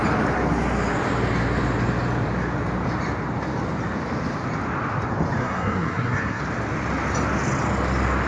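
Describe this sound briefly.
Freight train boxcars rolling steadily along the track: a continuous rumble of steel wheels on the rails, with a low hum underneath.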